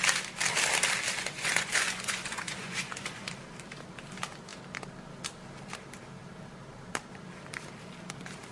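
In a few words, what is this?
plastic bag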